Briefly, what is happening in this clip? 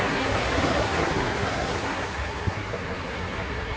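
Ocean surf breaking and washing up on a sandy beach: a steady rush of small waves.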